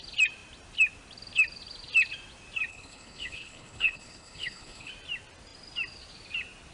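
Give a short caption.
Eagle chick on its nest calling.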